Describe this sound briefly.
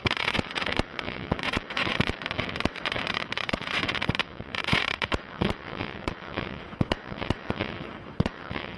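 Celtic Fireworks 'The Tardis', a 126-shot single-ignition firework cake, firing continuously.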